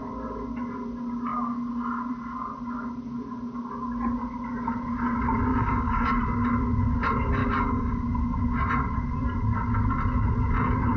Klondike Park Overlook, Augusta, Missouri, USA - Klondike Park Overlook Plane
Sounds of voices and a plane overhead from contact mics attached to wire running between the rails of a wood fence on top of a bluff overlooking the Missouri River and Labadie Energy Center in Klondike Park. Klondike Park is at the site of the former Klondike Sandstone Quarry, which was founded in 1898 and closed in 1983. Sandstone was crushed on site and then shipped by railroad to be used in the manufacture of glass. The Lewis and Clark Expedition passed by here in 1804. Labadie Energy Center is a coal-fired power plant that emits 15,508,284 metric tons of carbon dioxide a year and a constant drone that can be heard in the park 1.3 miles away from the plant.